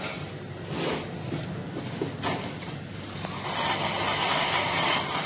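A cup of sugar poured into a steel pot of hot water: a grainy hiss from about three and a half seconds in, lasting under two seconds and the loudest thing here. A single sharp tap comes just before it.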